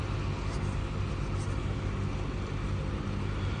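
A motor running with a steady low rumble and a constant hum, unchanging throughout.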